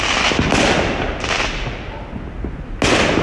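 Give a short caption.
Aerial fireworks going off: a string of sharp bangs.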